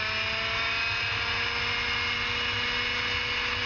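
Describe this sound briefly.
Two-stroke racing kart engine at full race pace, heard onboard: its pitch climbs on the throttle and drops several times when braking for corners.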